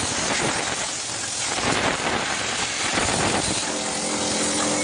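Pneumatic spray gun blasting a hissing jet of wash spray onto a plastic car AC unit housing. A steady hum joins about three and a half seconds in.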